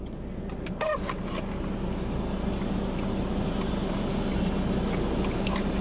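Steady low hum and hiss inside a car in the rain, growing slowly louder, with one short soft sound about a second in.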